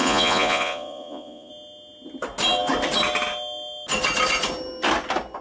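Three bursts of bright bell-like jingling, each leaving several tones that ring on and slowly fade, the last ending just before silence.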